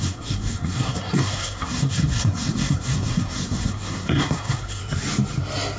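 Hands folding and pressing paratha dough on a floured kitchen counter: soft, irregular rubbing with light taps, the sharpest about four seconds in.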